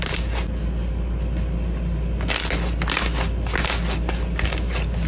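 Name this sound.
slime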